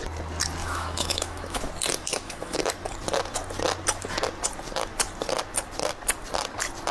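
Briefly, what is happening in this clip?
Close-up crunching bites and chewing of a frozen, hard chocolate-shelled ice-cream bar.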